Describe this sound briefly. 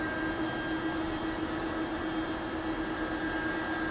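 Steady machine hum with a constant low tone and a faint higher whine, with a few faint ticks.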